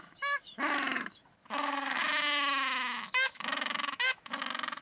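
Penguins calling: a run of short cries, one long call held for about a second and a half in the middle, then several quick calls that bend up and down in pitch near the end.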